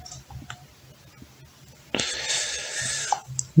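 A few faint clicks from a tablet's on-screen keyboard as a finger taps the keys, then a soft hiss lasting about a second, starting about two seconds in.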